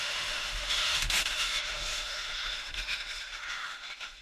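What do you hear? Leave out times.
A car crashing at speed: loud road and engine noise.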